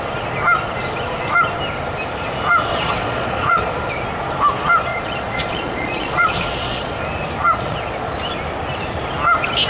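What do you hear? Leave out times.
Canada goose honking.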